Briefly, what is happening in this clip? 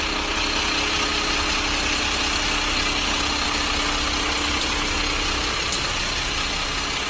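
Freshly overhauled diesel engine of an Eicher Pro 6025T tipper truck running steadily at idle after its rebuild, with a constant level and no revving.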